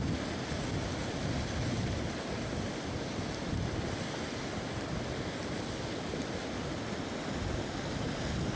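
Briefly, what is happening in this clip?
Silt-laden flash-flood torrent rushing past in a steady noise.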